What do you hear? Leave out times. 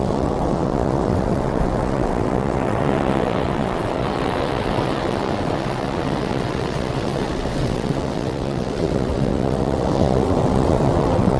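Low surf breaking and washing up a flat sandy beach.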